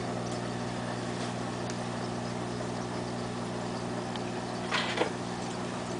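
Aquarium air pump humming steadily while air bubbles stream up from the bubbler, with faint ticks and a brief louder noise about four and a half seconds in.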